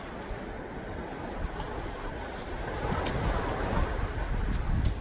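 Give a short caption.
Sea waves on a rocky shore.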